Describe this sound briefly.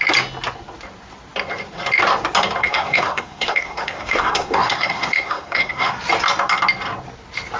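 Wrench clicking and clinking on metal as the flange bolts of a newly fitted hot-water circulator pump are tightened, in irregular runs of sharp clicks with some ringing metal clinks.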